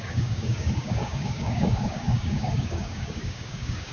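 Low, uneven rumbling background noise, like vehicle or road noise picked up by an open call microphone, with faint muffled sounds over it.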